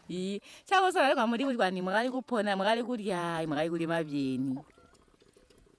Sikalenge, Binga, Zimbabwe - Our life as women of the Great River...
Lucia Munenge visits and interviews three old ladies who live together as they were married to the same husband. Ester Muleya describes the lives of women and girls, when the BaTonga were still living at the Zambezi river. She was a girl at the time of their forceful removal from the river by the colonial government in 1957. She describes the two farming season, the Batonga used to follow at the river and the staple crops they used to plant: Maize, pumpkin and Tonga beans near the river; Millet, Maize and Sorghum far away from the river when it was flooding during the rainy season. Ester mentions and recounts the process of purifying cooking oil from roasted and pounded pumpkin seeds; using either the powder directly in cooking or, boiling the powder in water to extract the oil. Ester describes the bead ornaments which the BaTonga women and girls used to be wearing - necklaces, bungles and earrings – especially when dancing and singing.